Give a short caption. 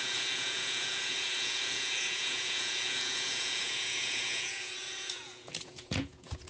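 Electric heat gun running steadily, its fan blowing hot air to shrink heat-shrink wrap over a lithium battery pack.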